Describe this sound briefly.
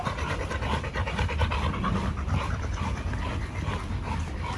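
A large dog panting hard and fast, a steady run of quick breaths, as the dog is worn out from the walk.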